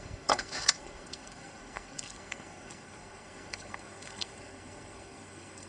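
A steel ladle taps a couple of times as gravy is served over rice, about half a second in. After that there is only a faint, steady outdoor background with a low hum.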